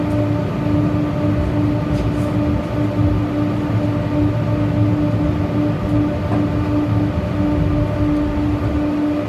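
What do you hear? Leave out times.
Tram running, heard from inside the car: a steady electric hum over the rumble of the wheels, with scattered clicks from the rails.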